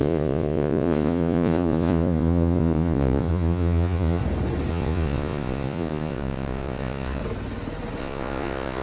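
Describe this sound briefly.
Helicopter flying low overhead, its rotor beating in a rapid steady chop.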